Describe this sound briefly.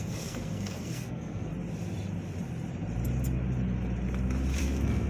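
Car engine and tyre noise heard from inside the cabin as the car pulls away from a stop on a wet road.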